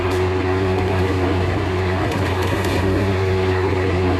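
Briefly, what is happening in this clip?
John Deere 6600 forestry tractor's diesel engine running steadily while its hydraulic loader crane works, with a steady whine over the engine hum.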